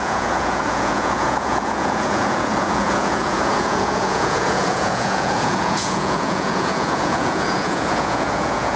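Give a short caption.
Loud, steady traffic noise of a busy city street, with heavy vehicles running and passing.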